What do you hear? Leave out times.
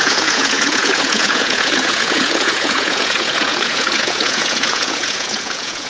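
Small spring-fed waterfall trickling off a rock ledge and splashing steadily into a shallow rock pool.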